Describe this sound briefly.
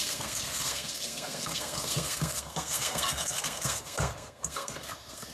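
Hand mixing and squishing a small lump of sticky dough around a stainless steel bowl, with soft wet scraping and light clicks.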